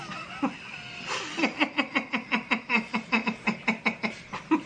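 A person laughing hard in a fast, even string of short 'ha's, about six a second, for some three seconds.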